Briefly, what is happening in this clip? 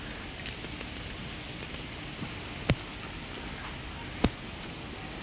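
Steady rain falling on pavement and wet road, an even hiss throughout.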